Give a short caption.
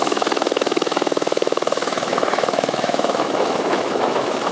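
AS 350 Squirrel helicopter, a single-turbine machine, hovering low and settling to land.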